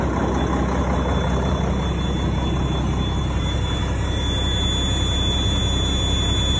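Mack CH600 tractor's heavy diesel engine idling steadily just after a cold start, with a thin high whine running over the idle.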